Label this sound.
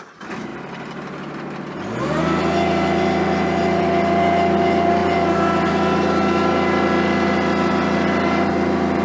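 motor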